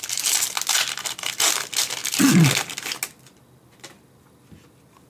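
Foil wrapper of a Fleer Ultra Marvel trading card pack being torn open and crinkled by hand. The tearing runs for about three seconds, then stops.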